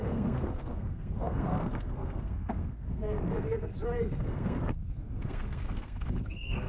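Wind buffeting a helmet-mounted camera microphone as a mountain bike rides fast down a dirt forest trail, with a constant low rumble of tyres and rattling over the ground. A short high squeal comes near the end.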